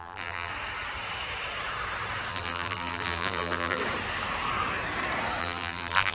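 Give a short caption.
Outdoor background noise.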